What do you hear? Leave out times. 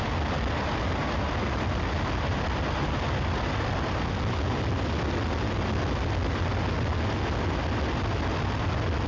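Space Shuttle Main Engine (RS-25), a liquid-hydrogen/liquid-oxygen rocket engine, firing on a test stand: a loud, steady rushing rumble of rocket exhaust, heaviest in the deep bass, holding the same level throughout.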